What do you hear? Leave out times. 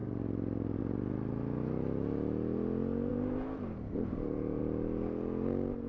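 Onboard sound of an Aprilia Tuono 1000 R's V-twin engine under way, its pitch rising and falling with the throttle.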